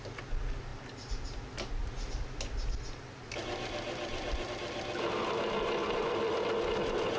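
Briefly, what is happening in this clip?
Mini lathe running with its change gears engaged, cutting threads on a stainless steel screw blank.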